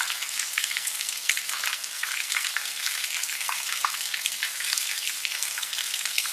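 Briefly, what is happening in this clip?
Light rain shower falling onto wet paving stones and shallow puddles: a steady, mostly high-pitched hiss made of countless small drop impacts.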